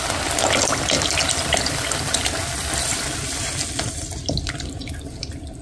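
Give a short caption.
Milk mixture poured from a blender jug into a hot copper pan of cooked rice.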